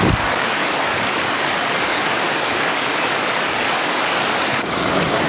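A metal shovel scraping and shifting hot coals off a domed steel lid for a moment at the start, over a steady hiss. About four and a half seconds in, crackling and sizzling from a beef patty frying on a hot stone beside a wood fire.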